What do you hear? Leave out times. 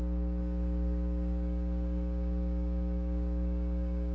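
Steady electrical mains hum: a low, unchanging buzz with a stack of higher overtones above it.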